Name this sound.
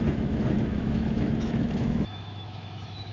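tank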